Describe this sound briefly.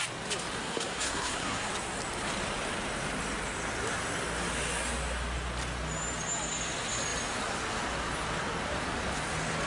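Street traffic with car engines and a steady hiss of road noise.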